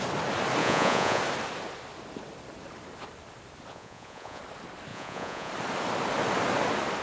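Ocean surf washing onto a sandy beach: a steady rush of water that swells about half a second in and again near the end, then begins to fade.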